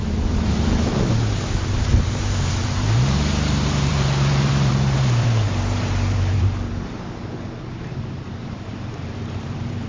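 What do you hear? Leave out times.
Jet ski engine running under way, with water rushing and wind on the microphone. Its pitch drops and rises several times as the throttle is eased and opened again.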